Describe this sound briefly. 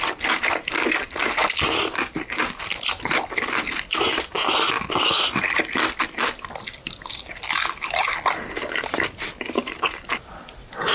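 Close-miked eating sounds: noodles slurped in several long draws between stretches of chewing.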